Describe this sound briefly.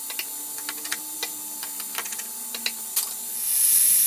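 Small scattered clicks and taps of a screwdriver and spudger working on an iPhone 6's internals, unscrewing shield-plate screws and prying off flex-cable connectors.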